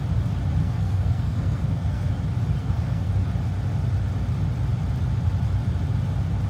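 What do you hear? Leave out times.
A steady low rumble with a faint even hiss above it, unchanging throughout.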